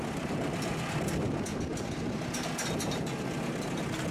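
1959 Oliver 550 tractor's four-cylinder gasoline engine idling steadily.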